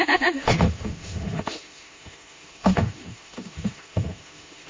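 A small bottle knocking on wooden floorboards as it is flipped and lands: a few sharp thuds, the loudest about three seconds in.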